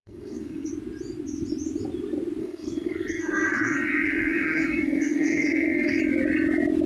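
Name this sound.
kite hummer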